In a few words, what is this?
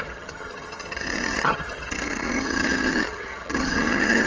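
motorcycle engine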